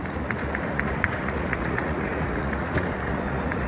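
Stadium crowd applauding, a steady wash of distant clapping, with one pair of hands clapping close by about four times a second.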